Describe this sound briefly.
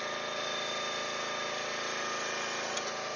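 Small gasoline engine running steadily on a log splitter, with a constant whine. A few short creaks and cracks come through at moments as wood splits.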